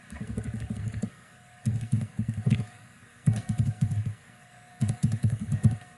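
Typing on a computer keyboard: four quick runs of keystrokes with short pauses between them, over a faint steady hum.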